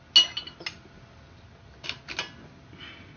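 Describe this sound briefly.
Steel press cups, washers and a control arm clinking and knocking against a shop press plate and workbench.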